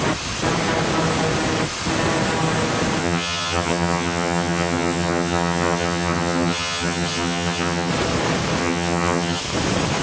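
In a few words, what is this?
angle grinder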